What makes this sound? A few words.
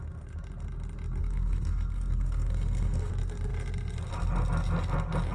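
drone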